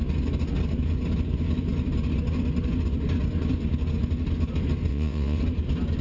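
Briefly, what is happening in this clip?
Car engines idling with a steady low rumble.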